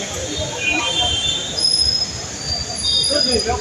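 Busy street ambience of background voices and traffic, with several thin high-pitched tones each held for up to about a second.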